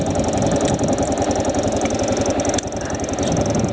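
Motorcycle engine idling steadily, with an even low pulsing.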